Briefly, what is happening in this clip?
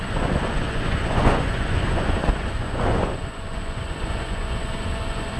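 Wind rushing over the microphone of a HawkSky electric RC plane's onboard camera in flight, mixed with the steady drone of its motor and propeller.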